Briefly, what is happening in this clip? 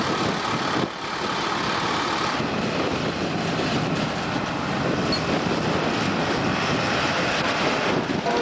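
Potato harvester and the tractor pulling it running steadily, with potatoes tumbling off the discharge elevator into a trailer bin lined with a flexible hopper, making a dense, continuous rattling clatter.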